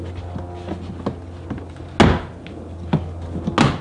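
Plastic trim clips on an Infiniti FX door panel snapping loose as a trim cover is pried off with a plastic pry tool: a sharp snap about two seconds in and another near the end, with a smaller click between.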